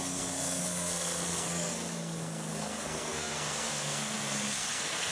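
A motor vehicle engine running and revving, a steady low hum that shifts in pitch a few times.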